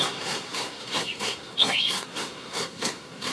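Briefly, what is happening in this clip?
Coconut half scraped by hand against the toothed metal blade of a wooden coconut-grating stool, grating out the white flesh.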